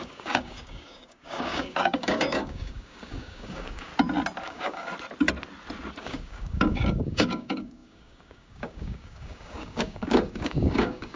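Scraping, rubbing and knocking at packed ice and snow in a snowblower's auger housing, worked at by hand and with a bar, in irregular bouts with sharp clicks. An ice build-up has jammed the auger so it will not turn.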